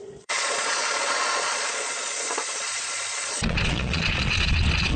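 A steady, loud hiss for about three seconds that stops abruptly, then wind buffeting the microphone while riding an electric bicycle, a heavy, gusty rumble.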